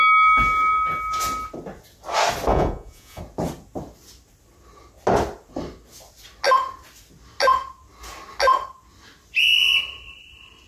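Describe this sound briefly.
Workout interval-timer beeps.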